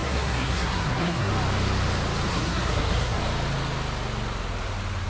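Side-by-side buggy's engine running steadily while driving over the track, a low hum under a constant rush of wind and tyre noise.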